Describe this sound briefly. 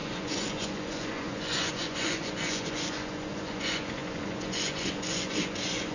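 Wooden pencil scratching across paper in quick, short back-and-forth strokes as palm fronds are sketched, over a faint steady hum.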